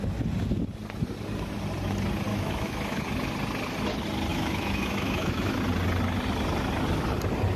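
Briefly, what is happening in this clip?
Steady wind noise on a handheld phone microphone, with street traffic mixed in.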